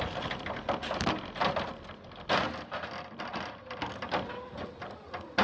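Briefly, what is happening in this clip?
Electric motor of a warehouse truck whining, its pitch rising and falling as it speeds up and slows, over rattling and sharp knocks.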